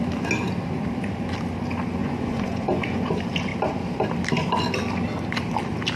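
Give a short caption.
Metal fork and spoon clinking and scraping against a plate while eating, in irregular light taps.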